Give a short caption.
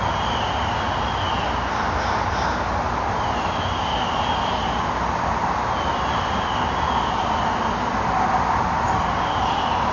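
Rural outdoor ambience.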